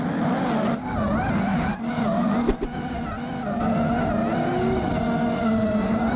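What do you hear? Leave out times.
Drift cars' engines revving up and down while their tyres skid sideways.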